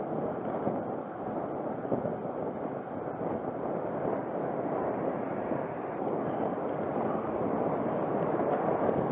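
Steady rushing of wind over an action camera's microphone mounted on a moving road bike, mixed with tyre and road noise, getting slightly louder near the end.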